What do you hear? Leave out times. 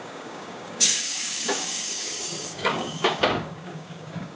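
Pneumatic sliding doors of a JR 205-series electric train closing.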